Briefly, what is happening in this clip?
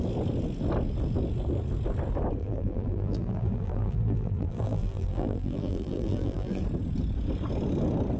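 Wind buffeting the microphone of a bike-mounted action camera over road-bike tyres rolling on tarmac.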